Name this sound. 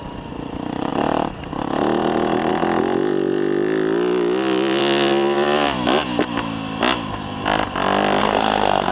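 dirt bike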